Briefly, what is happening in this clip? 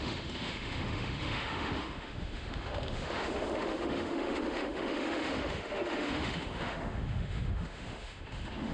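Wind buffeting the camera microphone and skis hissing and scraping over packed snow during a downhill ski run.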